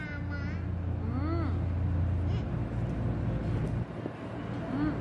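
A steady low mechanical hum, like an idling engine, runs under brief, scattered bits of voices.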